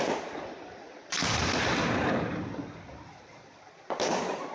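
Aerial firework shells bursting overhead: a sharp bang at the start, a louder one about one and a half seconds in, and another about four seconds in, each fading out over a second or two.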